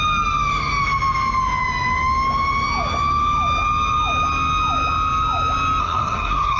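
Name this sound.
siren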